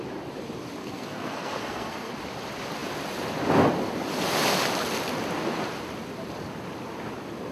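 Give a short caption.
Ocean waves washing in with wind buffeting the microphone.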